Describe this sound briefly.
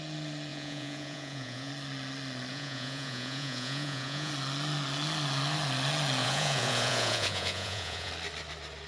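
Limited pro stock pulling tractor's turbocharged diesel at full throttle dragging a weight-transfer sled. The engine pitch sags slowly and wobbles up and down as it loads up, getting louder.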